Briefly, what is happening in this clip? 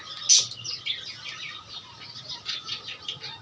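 Light, irregular tapping and scratching of young chickens pecking grain off a concrete floor.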